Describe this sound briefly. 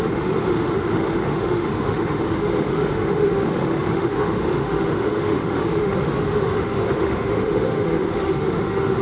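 Steady drone of a Boeing 777-200's jet engines and rushing air heard inside the cabin, unchanging and loud, as the airliner rolls along the ground after landing.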